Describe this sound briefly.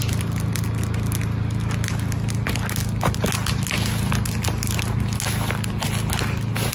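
Wood campfire crackling.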